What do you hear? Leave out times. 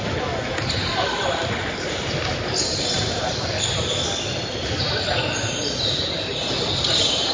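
Basketballs bouncing on a hardwood gym floor during a game, with players' voices and shouts echoing in the large hall.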